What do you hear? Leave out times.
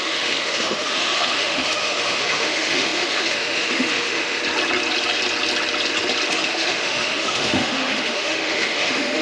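Steady mechanical running noise mixed with water, from clearing a grease-clogged kitchen sink drain line.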